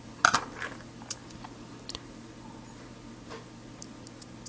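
A few small, light clicks of fine tweezers and a paintbrush touching a tiny metal jig that holds model chain links, the sharpest about a second in, over near silence.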